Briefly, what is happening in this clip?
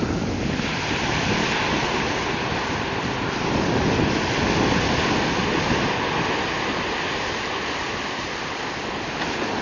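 Sea surf washing ashore with wind gusting over the microphone: a steady, fairly loud rushing noise.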